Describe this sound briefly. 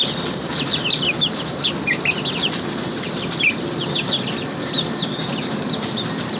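A flock of young chickens peeping and cheeping in many short, high chirps, overlapping continuously as they feed.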